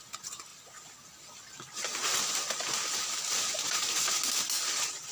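Leaves and twigs rustling and crackling underfoot in cut brush, starting about one and a half seconds in, with a few sharp twig snaps.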